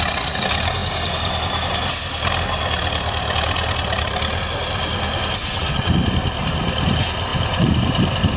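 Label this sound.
truck engine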